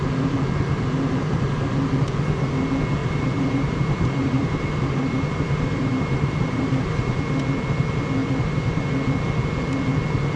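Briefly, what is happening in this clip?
Flashforge Adventurer 5M Pro 3D printer running a print.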